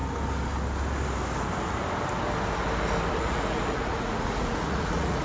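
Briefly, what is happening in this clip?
Audi A8 4.2 FSI V8 idling: a steady low hum with no change in revs.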